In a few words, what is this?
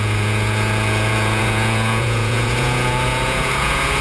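race car engine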